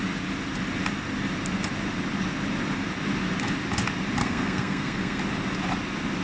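Steady low machinery hum, with a few faint light clicks as small metal cable connectors are fitted and screwed onto a laser welding head.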